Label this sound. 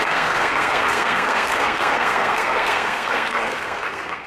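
applause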